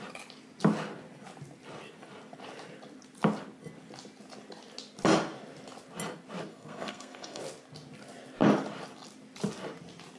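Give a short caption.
Hands kneading damper dough in a glass mixing bowl: soft rubbing and squishing, broken now and then by sharp knocks of the glass bowl.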